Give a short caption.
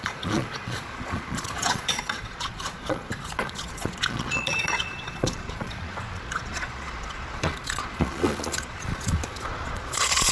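Close-up eating sounds: a metal spoon clinking and scraping on a plate, with chewing and mouth sounds in between.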